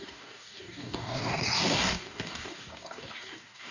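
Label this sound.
water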